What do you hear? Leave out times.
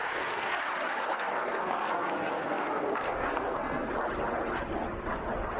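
Solid-fuel high-power rocket motor, an N2540, burning as the rocket climbs: a loud, steady rushing noise.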